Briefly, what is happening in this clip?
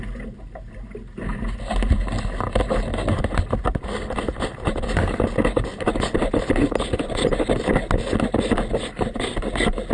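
Rough, crackly noise of wind and choppy water on a small inflatable motorboat, picked up through a housed action camera, with many knocks and scrapes.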